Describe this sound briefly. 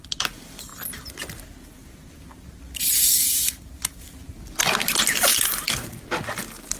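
Slime being pressed, pulled and squeezed by hand, with dense, fast crackling and popping.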